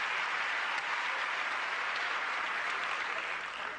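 Theatre audience applauding steadily, dying away near the end.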